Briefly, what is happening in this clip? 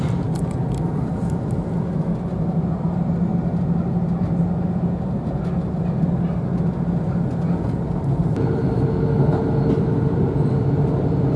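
Steady running noise inside the cabin of an E4 series double-decker Shinkansen: a low rumble of wheels on track.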